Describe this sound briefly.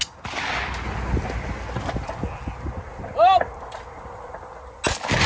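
Shotgun shots fired at clay targets, several separate reports with a short echo after each.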